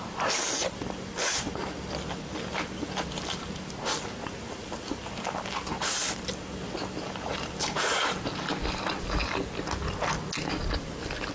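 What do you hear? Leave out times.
Close-miked eating sounds.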